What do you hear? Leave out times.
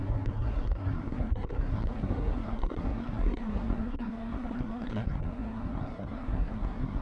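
Honda CBR125R's single-cylinder four-stroke engine, heard on board while riding: it climbs in pitch and drops back several times.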